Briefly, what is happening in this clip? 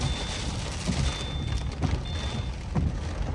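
Heavy rain from a severe thunderstorm pelting a vehicle, heard from inside the cab, with irregular low thumps of wind and rain gusts against the body.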